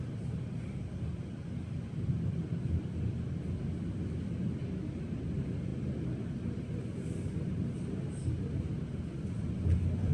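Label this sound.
train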